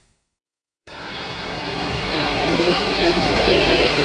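The last of a heavy-metal track fades out into about a second of silence. Then a recorded train sound fades in and builds: a rumbling rush with a faint wavering tone over it.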